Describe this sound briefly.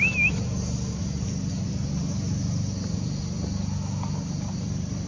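A motor engine running steadily and slowly getting quieter, under a steady high hiss.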